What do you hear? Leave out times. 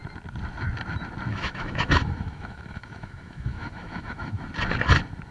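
Choppy water slapping against the hull of a small fishing boat.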